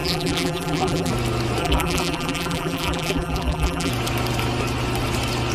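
Small electric motor of a miniature model cement mixer running with a steady hum while its drum churns wet cement mix, with a sloshing, gritty rattle and many small clicks.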